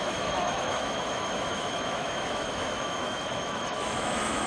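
Articulated low-floor tram running past on street track: a steady rumble of its wheels on the rails, with a thin, steady high-pitched squeal over it.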